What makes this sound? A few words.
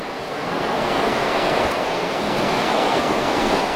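surf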